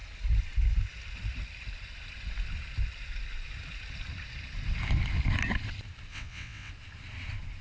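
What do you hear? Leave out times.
Pond water sloshing and splashing as a concrete cinder block is scrubbed by hand underwater, in irregular bursts with a few sharp knocks.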